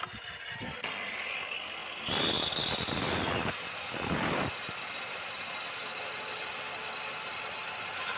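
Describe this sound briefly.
Electric miter saw running and cutting aluminium profile.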